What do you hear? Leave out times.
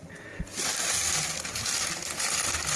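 A cardboard box and its packaging being opened and handled: irregular rustling, crinkling and scraping, with frequent short knocks.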